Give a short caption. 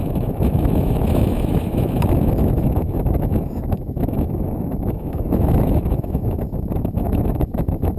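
Wind buffeting an action camera's microphone: a loud, gusting low rumble that rises and falls throughout.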